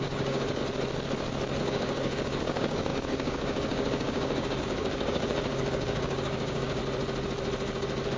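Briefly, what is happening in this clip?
Helicopter engine and rotor noise heard from inside the cabin in flight: a steady drone.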